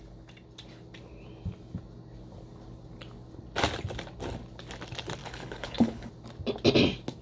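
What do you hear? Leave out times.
Scattered clicks and crinkling from hands handling things at a table.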